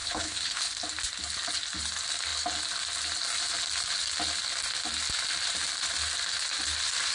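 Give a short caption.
Onions and ginger-garlic paste sizzling in hot oil in a nonstick pan, stirred with a flat spatula that scrapes and clicks against the pan.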